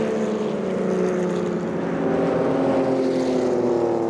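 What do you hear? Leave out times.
Porsche 911-derived racing cars, turbocharged 935s among them, passing one after another at speed. Their flat-six engines rise and fall in pitch through the gears in repeated swells as each car goes by.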